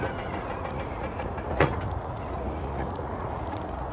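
A steel stovetop kettle's whistle sliding down in pitch and dying away as the portable gas stove's knob is turned off with a click. Then a steady low rumbling background with one sharp knock about two seconds in.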